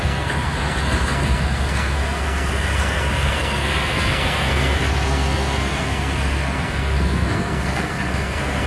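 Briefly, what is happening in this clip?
Freight train wagons rolling past with a continuous rail rumble and wheel rattle.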